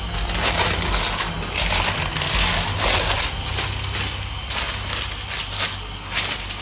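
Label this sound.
paper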